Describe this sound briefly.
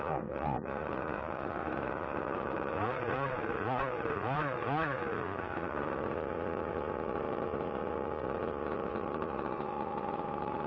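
Small two-stroke gas engine of a 1/5-scale RC truck idling steadily.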